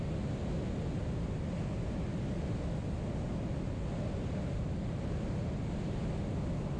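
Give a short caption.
Kitfox light aircraft in level flight: a steady rush of wind over an outside-mounted camera, with the engine and propeller droning underneath.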